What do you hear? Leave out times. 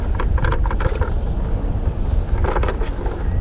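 Heavy wind buffeting the microphone, with irregular rustles and clicks from a wet nylon cast net being shaken out over a plastic bucket to empty live baitfish into it.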